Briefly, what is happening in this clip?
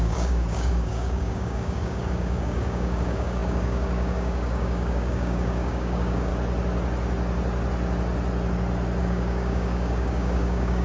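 Continental FA162 flathead four-cylinder gasoline engine on a welder generator, running steadily just after starting.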